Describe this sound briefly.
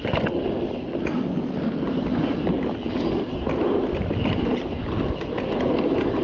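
Guerrilla Gravity MegaTrail mountain bike riding fast down a dirt singletrack: a continuous rush of tyres rolling over dirt and roots, with frequent short knocks and rattles from the bike over bumps.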